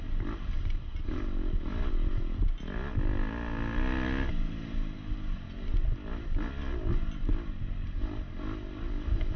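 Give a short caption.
Two-stroke KTM 250 SX dirt bike engine being ridden hard, revving up and down as the throttle opens and closes, with clattering knocks from the bike over rough ground.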